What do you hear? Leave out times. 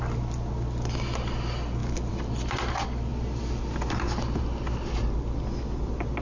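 Scattered clicks, taps and scrapes of hands handling equipment and leads on a wooden workbench.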